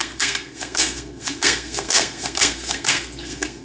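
A deck of tarot cards being shuffled in the hands, a quick, irregular run of soft card clicks, a few a second.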